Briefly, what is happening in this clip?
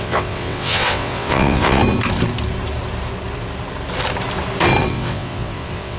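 Irregular clicks and knocks of the plastic housing and small metal parts of a Homelite 330 chainsaw being handled as its top handle is fitted back on, a few with a short metallic ring.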